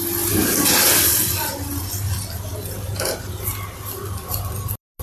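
Silicone spatula stirring sugar, water and ghee in a non-stick kadhai, faint: a swell of swishing and scraping about a second in, then a few light scrapes against the pan as the sugar is stirred until it dissolves.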